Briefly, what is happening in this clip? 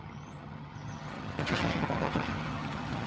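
Tuned Toyota GR Supra (MKV) approaching and pulling up close.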